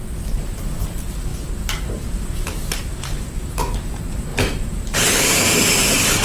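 EuroPro Ninja chopper's motor running steadily, blending mango chutney and a scotch bonnet pepper into a glaze. It starts suddenly about five seconds in, after a few light clicks from fitting the jar and motor head.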